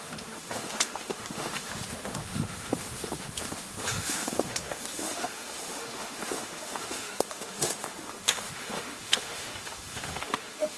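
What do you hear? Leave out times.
Footsteps on dry, rocky ground and brush scraping against clothing, with scattered clicks and knocks of gear being handled.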